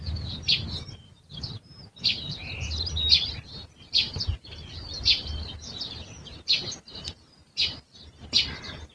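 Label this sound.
bird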